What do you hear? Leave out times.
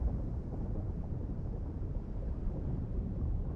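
Ocean surf and wind in a continuous deep rumble, with wind buffeting the microphone.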